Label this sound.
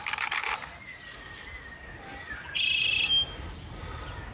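bird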